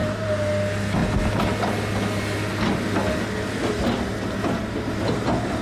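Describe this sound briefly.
Close-up backhoe running steadily while dumping its bucket.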